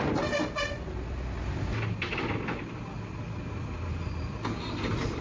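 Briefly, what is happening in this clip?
Steel loading ramps clanking several times as they are shifted into place.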